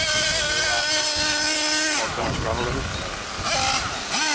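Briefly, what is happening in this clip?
Nitro RC buggy engine revving in a high pitch, its note rising and falling again and again with the throttle as the buggy climbs a steep dirt slope.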